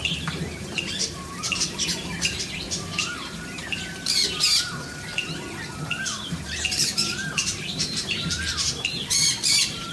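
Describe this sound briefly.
Several birds chirping and squawking in quick, overlapping short calls.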